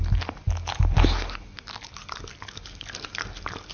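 A glass mug knocked down on its side onto a silicone mat, with a second duller thud about a second in as the soft kibble-and-oatmeal mush is tipped out. A dog then licks and chews the mush, with small scattered clicks.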